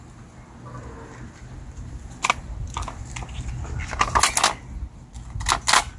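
Pruning shears snipping tendrils off a grapevine shoot: a few sharp snips spaced apart, then a quick cluster of them, with the loudest two near the end.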